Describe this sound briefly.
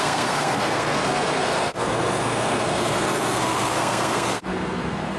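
Road traffic on a wet street: a steady hiss of tyres on wet asphalt with engines running under it, broken by three brief dropouts.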